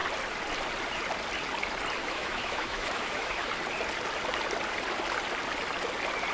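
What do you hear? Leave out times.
Shallow woodland stream running over rocks: a steady rushing and trickling of water.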